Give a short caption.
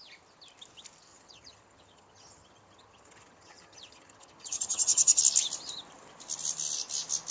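Small songbirds twittering: faint high chirps.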